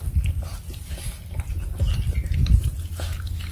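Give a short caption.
Two English bulldog puppies eating wet meat-and-greens mush from a shared stainless steel bowl: rapid, irregular chewing and mouth smacks.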